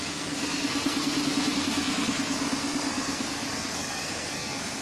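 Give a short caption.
City bus diesel engine and tyres on a wet road as the bus pulls past close by.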